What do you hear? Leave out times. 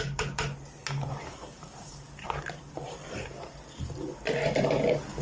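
A spatula working dry fish into thick tomato stew in a granite-coated pot.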